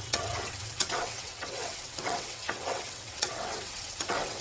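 Metal fork stirring and scraping minced mutton keema frying in oil in a nonstick pan, with a steady sizzle and several sharp clicks of the fork against the pan. The masala is being fried (bhuna) until the oil rises to the top.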